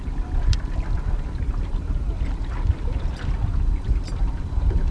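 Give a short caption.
Steady low rumble of a small fishing boat trolling: water and wind noise with a faint, steady motor hum underneath, and a few light clicks.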